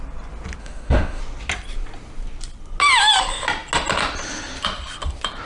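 Metal motorcycle fork parts being handled on a workbench: scattered light clicks and knocks, with one short, high squeak about two and a half seconds in that falls slightly in pitch.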